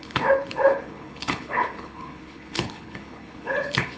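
Kitchen knife slicing green chili peppers on a wooden chopping board: about four sharp knocks of the blade on the board, roughly a second apart. Short, high yelps are heard between the cuts, the loudest about half a second in.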